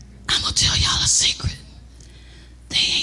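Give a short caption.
A woman whispering breathily close to a handheld microphone, in two bursts.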